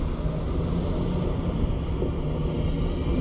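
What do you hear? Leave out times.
Diesel engine of a 2013 MAN 18.460 tractor unit pulling away, rising and falling in pitch as the truck drives off, turns and comes back.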